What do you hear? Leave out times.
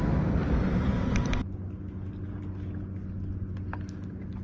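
A boat motor runs steadily with a low hum.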